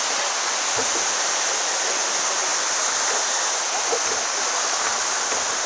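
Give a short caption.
Steady rushing of water as a boat runs through the whitewater of breaking surf, an even hiss with no clear engine note.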